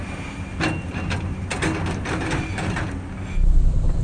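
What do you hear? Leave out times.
Komatsu hydraulic excavator's diesel engine running steadily while its bucket handles boulders, with repeated knocks and clatters of rock against rock and steel.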